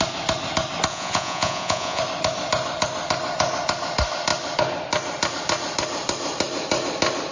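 Hammer striking a steel seal-cutter wedged into the oil pan joint of a Subaru BRZ, a steady run of sharp ringing metal taps, about three a second, that stops shortly before the end. The blows drive the blade along the seam to cut the gasket sealant so the oil pan can come off.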